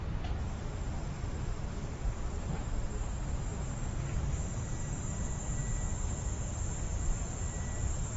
Sound effects > Vehicles
Crickets Interupted by Amazon Van 07142025
Crickets start but are interrupted by an Amazon van in Davis.
Amazon, van